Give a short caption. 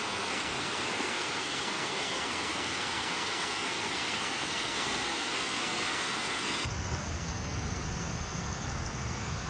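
Steady rush of falling and flowing water from a waterfall and rocky stream.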